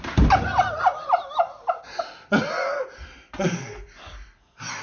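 A thump or two as a man falls to a hardwood floor, then laughter in a quick run of short bursts, followed by breathy laughs and gasps.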